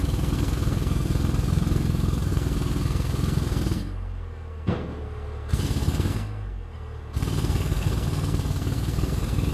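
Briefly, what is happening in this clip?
Jackhammer hammering loud and continuous.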